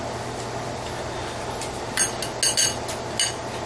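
Tableware clinking at a meal: spoons and chopsticks against ceramic bowls and plates, a handful of sharp clinks between about two and three and a half seconds in, over a steady low hum.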